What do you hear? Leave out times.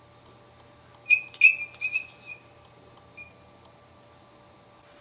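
Chihuahua puppy squealing during rough play-biting.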